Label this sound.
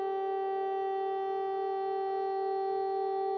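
siren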